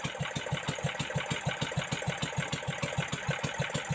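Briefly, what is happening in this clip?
Yamma 18 hp gasoline boat engine, fitted with a 28 mm Mikuni open carburetor, running steadily at idle.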